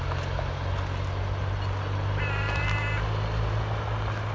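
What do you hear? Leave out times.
Outdoor ambience.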